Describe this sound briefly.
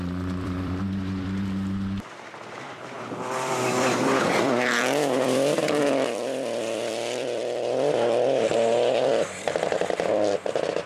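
Small 1000cc rally cars driven flat out on a gravel stage, one after another: engines revving hard and rising through the gears, with sharp drops in pitch as they brake and change down for corners.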